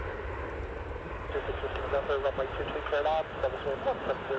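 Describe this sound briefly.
Jet engines of a Ryanair Boeing 737-800 at takeoff power, the noise building steadily as the airliner accelerates down the runway.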